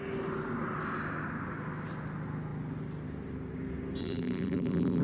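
A motor vehicle's engine running close by, a steady hum that grows louder over the last two seconds or so as it draws nearer.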